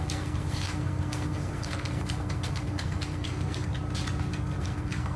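A small dog's claws clicking irregularly on a laminate floor as a Chihuahua walks on its front paws, over a steady low hum.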